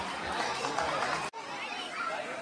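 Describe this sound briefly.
A babble of many children's voices talking and calling out at once, with no single clear speaker.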